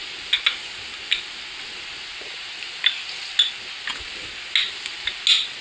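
Wooden rolling pin rolling out a round of dough on a plastic-covered surface, giving about ten sharp, irregularly spaced clicks and knocks as the pin taps and shifts, with a duller thud near the end.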